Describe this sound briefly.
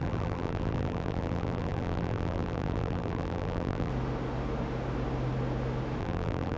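Steady mechanical hum with a strong low drone and a hiss above it.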